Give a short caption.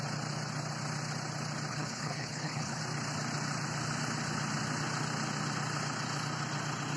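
JCB 3DX backhoe loader's diesel engine idling steadily, with an even low hum and no revving.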